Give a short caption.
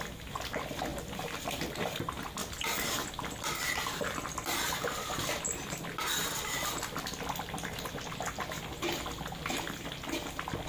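Thick coconut-milk beef curry simmering in a wok, with irregular bubbling pops and clicks as a metal spatula stirs and scrapes the pan. The coconut milk has reduced to the stage where the oil separates out.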